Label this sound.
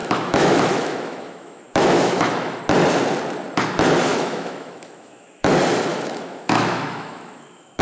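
firework cake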